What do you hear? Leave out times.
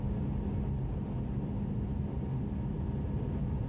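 Cabin noise beside the wing of an Airbus A320-211 on approach: the steady drone of its CFM56 turbofan engines mixed with rushing airflow, with a constant hum.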